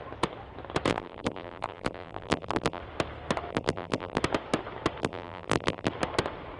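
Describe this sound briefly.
Aerial fireworks going off in a fast, continuous run of bangs and crackles.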